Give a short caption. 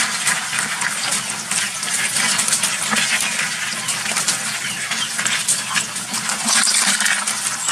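Chickens clucking, with chicks peeping.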